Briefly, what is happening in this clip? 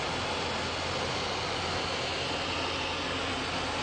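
Light single-engine propeller plane running steadily in level flight, heard inside the cockpit: an even engine and propeller hum with a few constant tones, under loud rushing airflow.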